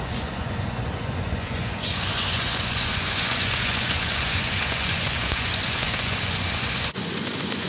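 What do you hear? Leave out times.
Raw chicken breasts sizzling in hot oil in a skillet.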